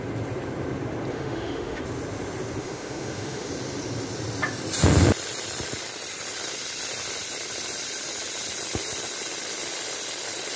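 Stainless-steel pressure cooker whistling: steam hissing out past its weight valve, growing louder, with a sudden louder blast about four and a half seconds in and then a steady loud hiss. This is the cooker's second whistle, the sign that it has come up to pressure.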